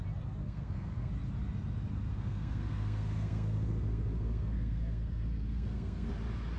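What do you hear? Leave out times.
Cars driving past one after another with engines running.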